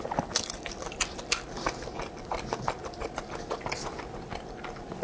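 Close-miked eating: biting and chewing sticky-rice meat zongzi and a raw green onion, with frequent sharp, irregular mouth clicks.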